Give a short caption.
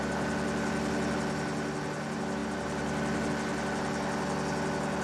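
AC-4 gyrocopter's Rotax 532 two-stroke twin engine and propeller running steadily in flight, heard on board as an even, unbroken drone.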